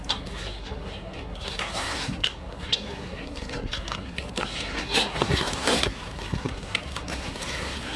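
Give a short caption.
Two people eating chicken curry and rice with their hands close to the microphone: wet chewing and biting, with many short irregular clicks and crunches.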